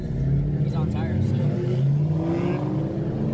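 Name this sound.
car engine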